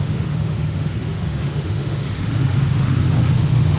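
A motor vehicle engine running, a steady low rumble.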